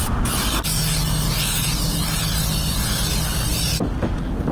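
Aerosol spray paint can spraying onto a plastic fender liner: a steady hiss with a brief break near the start, cutting off suddenly about four seconds in.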